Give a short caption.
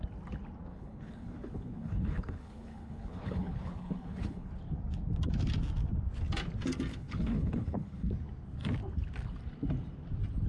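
Steady low rumble of wind and water around a small fishing boat.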